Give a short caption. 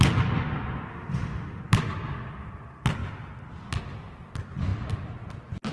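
A basketball bouncing on a hardwood gym floor, each bounce a sharp smack that rings out in the hall's echo. It comes in runs of bounces that get quicker and quieter as the loose ball settles.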